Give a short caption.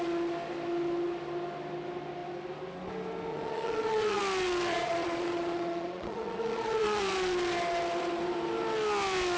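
Ferrari V12 track cars running at speed on a circuit. The loud engine note sweeps sharply down in pitch several times, with steadier stretches between.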